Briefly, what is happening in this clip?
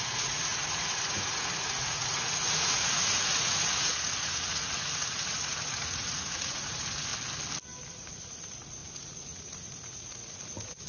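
Semolina batter sizzling on a hot tawa greased with ghee: a steady frying hiss.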